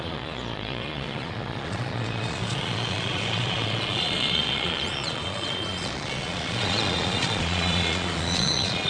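Steady outdoor background noise with a low hum, and a few faint bird chirps about halfway through and again near the end.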